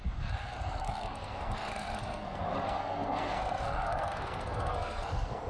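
Spinning reel's drag buzzing steadily for several seconds as a hooked tarpon runs line off the reel, fading out near the end, over a low rumble.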